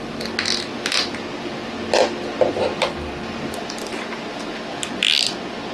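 Hands handling a plastic engine wiring harness and its clips: a few faint scattered clicks, the sharpest about two seconds in, and a short rustle about five seconds in.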